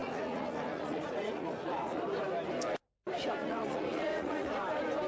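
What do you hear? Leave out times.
A steady hubbub of many overlapping conversations among diners seated at tables.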